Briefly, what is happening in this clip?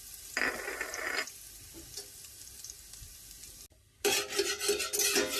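Chopped garlic sizzling in hot oil in a stainless steel pan, with a metal spoon scraping and clinking against the pan as it stirs.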